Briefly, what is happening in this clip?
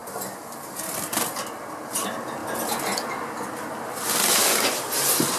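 Light clicks and clinks around wire finch cages.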